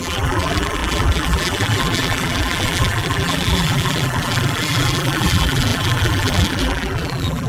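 iRobot Roomba 860 robot vacuum running its vacuum motor and brushes as it drives: a steady whir with a thin whine that starts just after the beginning, and the motor winds down near the end.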